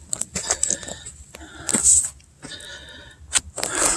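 Footsteps crunching irregularly on a rocky dirt trail strewn with dry leaves, with one sharp click a little before the end.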